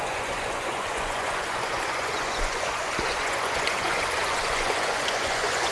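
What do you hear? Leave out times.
Shallow stream babbling over stones and rocks.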